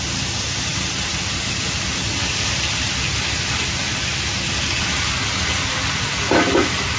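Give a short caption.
Raw chicken pieces frying in hot oil in a wok-style pan, a steady sizzle as they start to cook, with the scrape and occasional brief knock of a wooden spatula stirring them.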